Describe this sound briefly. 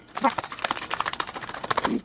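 A tarot deck being shuffled by hand.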